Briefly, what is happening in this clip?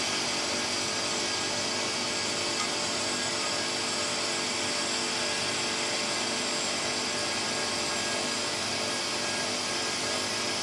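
Pilous ARG 250 metal-cutting bandsaw running steadily, its motor and blade drive giving a continuous hum.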